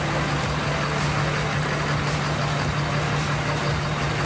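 LLY Duramax 6.6-litre V8 turbodiesel running steadily at low speed while the truck wades through deep flood water, with muddy water churning and splashing around the front tyre.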